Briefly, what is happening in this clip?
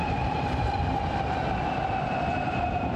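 A set of Union Pacific diesel locomotives running light, led by an EMD SD70AH, passing close by. Their engines run and their wheels rumble on the rail, and the engine whine slides down in pitch as they draw away.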